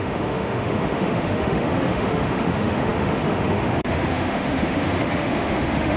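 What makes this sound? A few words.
stream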